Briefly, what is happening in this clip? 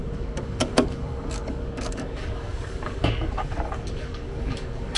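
Scattered clicks, light knocks and rattles of a hex key on a mount bolt and of a metal MOLLE grid panel being lifted and positioned.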